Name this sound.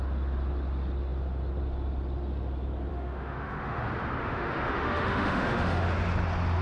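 dump truck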